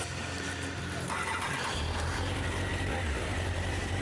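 Honda CBR1000F's inline-four engine running at idle, then picking up and running harder about two seconds in as the motorcycle moves off.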